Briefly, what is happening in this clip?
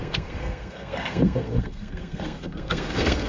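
Knocks and rustling from a camera being handled inside a car cabin, over a low steady rumble.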